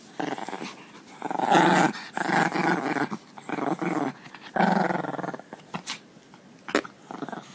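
A dog growling in a run of short bouts while it tugs on a toy in its mouth: play growling during tug-of-war. A single sharp click comes near the end.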